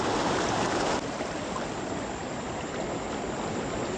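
Steady rushing of river water, which drops to a quieter level about a second in.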